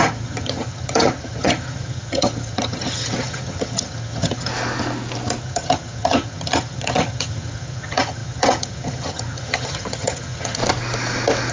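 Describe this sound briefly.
Irregular small clicks and taps of Phillips screws being backed out of a laptop's plastic bottom cover and picked out by hand.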